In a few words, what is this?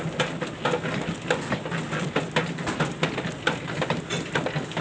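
dough mixer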